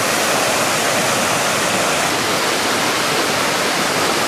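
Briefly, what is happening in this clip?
The Mumlava river rushing down a cascade over granite slabs.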